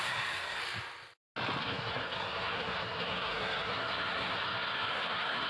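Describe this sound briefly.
Massey Ferguson 385 tractor's four-cylinder diesel engine running steadily under load while pulling a tine cultivator through the soil.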